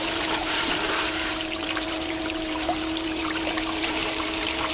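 Water running and trickling down a sluice box over a steady hum, with faint scattered clicks.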